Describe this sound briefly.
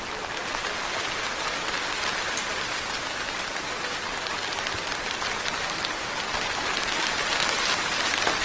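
Steady rain falling.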